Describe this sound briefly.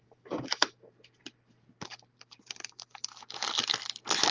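Trading cards handled by hand on a table.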